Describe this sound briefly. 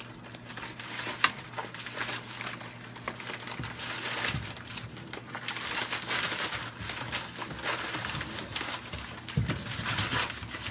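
American Staffordshire bully puppies scrabbling and playing on loose newspaper, the sheets rustling, crinkling and tearing irregularly under their paws and mouths, with a few sharper crackles.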